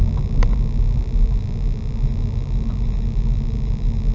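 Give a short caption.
Car driving, heard from a dashcam inside the cabin: a steady low rumble of engine and tyres, with a few brief sharp ticks scattered through it.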